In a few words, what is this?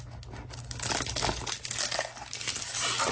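cellophane wrap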